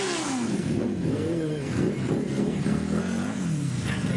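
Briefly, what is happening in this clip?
A column of motorcycles riding past one after another, engines running and revving.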